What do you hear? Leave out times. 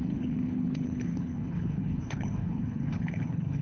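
Small splashes and wet squelches of a toy car being dunked and moved by hand in a tub of thin mud, with a few sharp clicks from the plastic toy, over a steady low rumble.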